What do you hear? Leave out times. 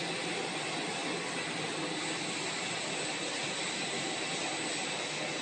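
Steady mechanical roar of a cable extrusion line running in production, the drive motors, blowers and cooling equipment together, with a few faint, steady high-pitched whines.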